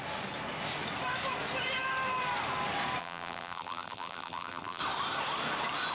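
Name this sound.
siren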